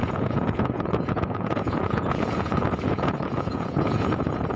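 Wind buffeting the microphone of a moving vehicle, over the steady running noise of the vehicle and its tyres on the road.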